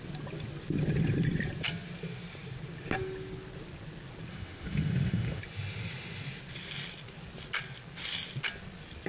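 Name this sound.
scuba bubbles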